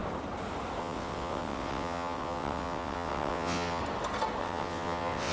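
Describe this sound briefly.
Steady background noise of a railway station.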